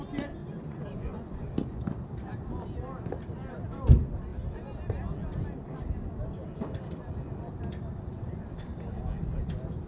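Scattered distant voices of players and spectators chattering, with one sudden loud thump a little over three and a half seconds in.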